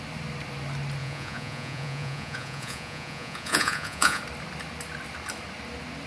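Sharp clinks and rattles in two short clusters, about three and a half seconds in and again near the end: a cat playing with a toy ball inside a wire pet cage, knocking against the metal.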